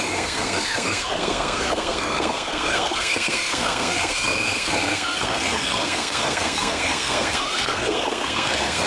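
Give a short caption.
Power drill with a mixing whisk running steadily in a bucket, mixing groundbait and leam together, with a wavering motor whine.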